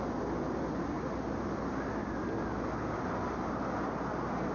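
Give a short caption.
A steady, loud rushing roar of outdoor background noise that holds level throughout, with no speech.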